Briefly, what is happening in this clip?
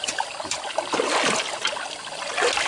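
Shallow stream water splashing and sloshing irregularly as a person wades barefoot through it and works in the water, over a steady trickle of flowing water.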